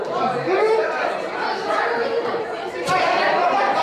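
Indistinct chatter of many students talking at once in a cafeteria, growing louder about three seconds in.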